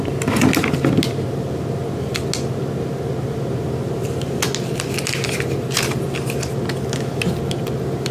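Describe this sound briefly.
Handling noises from a cardboard sunglasses box and a pair of sunglasses being lifted out and turned over.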